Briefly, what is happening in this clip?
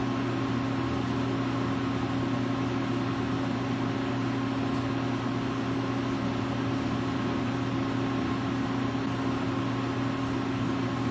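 Steady machine hum: a constant low drone with a higher tone above it, over an even hiss.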